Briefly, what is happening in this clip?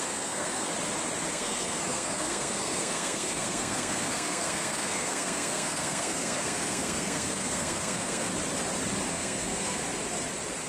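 Small sea waves breaking and washing up a sandy shore: a steady surf that swells and eases slowly in loudness.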